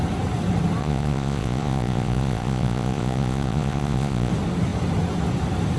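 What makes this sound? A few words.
fire engine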